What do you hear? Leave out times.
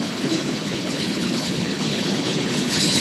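Union Pacific freight train's cars, tank cars and centerbeam flatcars, rolling past with a steady rumble and clickety-clack of wheels over the rail joints.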